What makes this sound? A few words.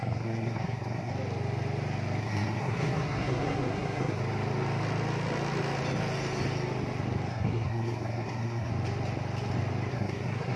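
motorcycle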